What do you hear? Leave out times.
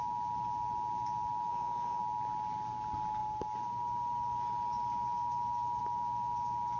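Emergency Alert System attention signal for a National Weather Service severe thunderstorm warning: two steady high tones sounding together, played through a TV's speaker.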